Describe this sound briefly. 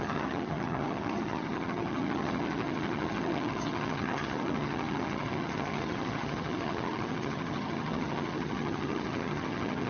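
Two large Fiat-Kobelco hydraulic crawler excavators, an EX355 and an EX455, running steadily as they dig. Their diesel engines are working under load, mixed with the scrape and clatter of gravel and rock in the buckets.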